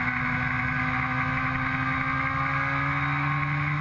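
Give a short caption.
Sport motorcycle engine running hard on a track lap, its pitch climbing as the rider accelerates and dropping sharply a couple of times as he brakes and rolls off for corners.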